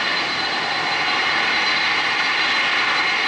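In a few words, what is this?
jet engine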